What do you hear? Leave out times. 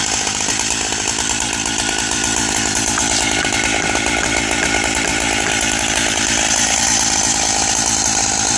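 Large Stihl chainsaw crosscutting a big pine log.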